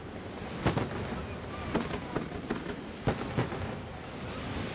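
Aerial firework shells bursting overhead: several sharp bangs, the loudest about a second in and two close together a little past three seconds, over a continuous noisy din from the display.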